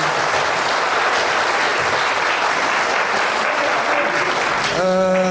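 A hall full of people applauding, a steady clatter of many hands. A man's voice comes in near the end.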